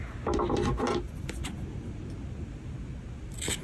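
Mostly near silence, broken by a few faint, short handling sounds about half a second to a second in and another near the end, as small scissors are brought to trim a yarn tail.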